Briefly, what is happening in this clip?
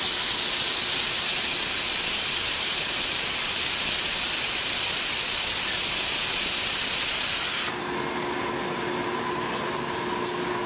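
Automated log milling machine at work on a squared log.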